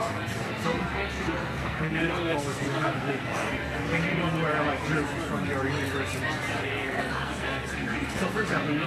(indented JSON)
{
  "title": "E Liberty St, Ann Arbor, MI, USA - Avalon, 11:30 am Saturday morning",
  "date": "2018-03-31 11:30:00",
  "latitude": "42.28",
  "longitude": "-83.75",
  "altitude": "257",
  "timezone": "America/Detroit"
}